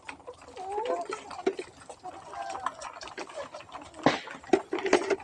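Chickens clucking, short calls rising and falling in pitch, with a few sharp clicks a little past the middle.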